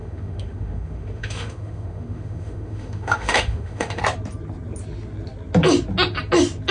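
Short bursts of stifled, muffled giggling from a mouth held shut, scattered with quiet gaps and most frequent near the end.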